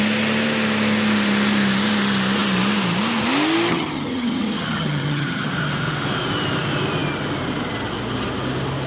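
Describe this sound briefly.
Turbocharged John Deere diesel pulling tractor at full throttle under load, engine held at high revs with a high turbo whistle above it, the pitch wavering as the load changes.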